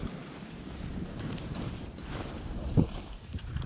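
Skis sliding through fresh powder snow during a descent, with wind buffeting the camera's microphone. A single sharp thump about three seconds in.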